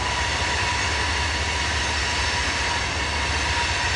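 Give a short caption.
Loaded coal hopper cars rolling slowly past, their wheel flanges squealing against the rail in loud, steady high tones over a low rolling rumble.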